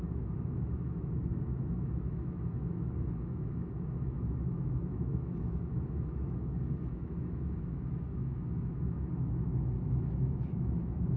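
Steady low rumble of road and tyre noise inside a Chevy Spark's cabin at highway speed.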